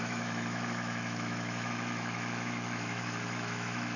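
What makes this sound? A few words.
car engine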